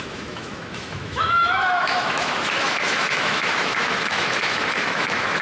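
Table tennis ball clicks during a rally, then about a second and a half in a player's short shout as the point is won, followed by arena crowd applause and cheering with a regular clapping beat of about three claps a second.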